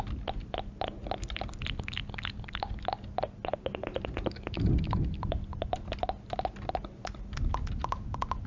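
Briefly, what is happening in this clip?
Typing on a backlit computer keyboard close to the microphone.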